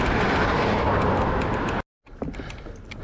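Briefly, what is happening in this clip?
Wind rushing over the microphone of a moving bicycle, with motor vehicles passing on the roadway beside it.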